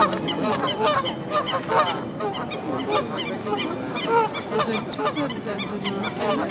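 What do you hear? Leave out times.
Canada geese honking.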